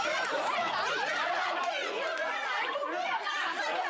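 Several people talking over each other at once, a steady crowd of overlapping voices.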